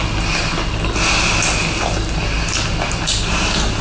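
Wet mouth and food noises of eating a whole braised octopus: a soft drawn-out slurp at the head, then a few faint wet squishes and clicks as the head is pulled apart.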